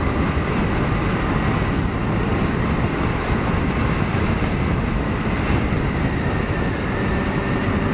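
Honda Varadero 125 V-twin motorcycle under way: a steady rush of wind and road noise over the microphone, with the engine's drone underneath.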